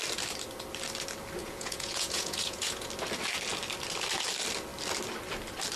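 Trading card packs and cards being handled: the wrappers crinkle and the cards rustle in the hands, in a handful of short, irregular rustles.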